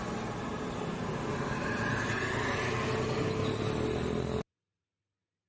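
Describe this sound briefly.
Diesel engine of a large coach bus running under load as it manoeuvres round a tight bend.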